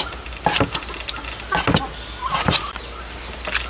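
Kitchen knife cutting through cooked pork on a wooden cutting board: sharp knocks of the blade striking the board, roughly once a second, some in quick pairs.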